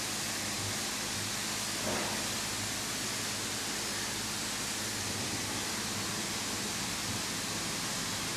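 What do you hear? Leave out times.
Ceccato Hydrus Tech gantry car wash running its brush wash: a steady rush of water spray and spinning wet brushes against the vehicle, over a low, steady motor hum.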